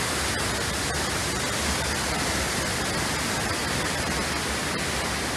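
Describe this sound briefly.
Steady rush of a large waterfall.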